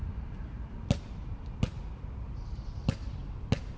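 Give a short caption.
City street ambience.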